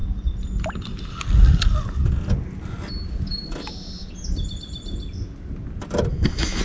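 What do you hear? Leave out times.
Riverside ambience.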